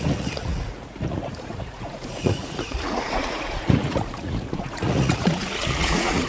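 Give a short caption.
Wind buffeting the microphone and water lapping.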